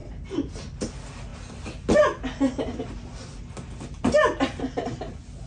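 Two short, high vocal sounds, each falling in pitch, about two seconds apart, with smaller voice fragments after each.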